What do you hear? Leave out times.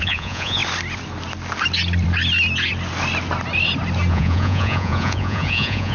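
Birds calling from the bush, many short chirps and honking calls overlapping, over a steady low drone that swells and fades.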